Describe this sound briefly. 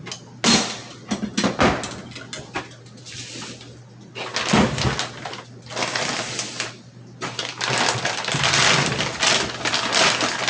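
Handling noise from unpacking: clear plastic bags crinkling and rustling, with scattered sharp knocks and clicks from hard plastic parts and the rifle case.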